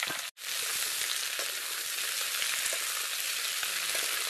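Freshly added chopped vegetables (cauliflower stems, potato, radish, green vegetables) sizzling loudly in hot mustard oil in a wide metal wok, with small clicks of the metal spatula as they are turned. The sound cuts out for an instant about half a second in.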